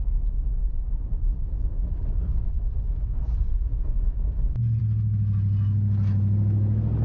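Lexus GX SUV driving along a rough, snow-packed road, heard from inside the cabin as an uneven low rumble. About four and a half seconds in it cuts abruptly to a steadier low engine hum.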